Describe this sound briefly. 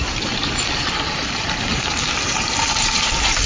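Carp pieces deep-frying in hot oil, a steady sizzle.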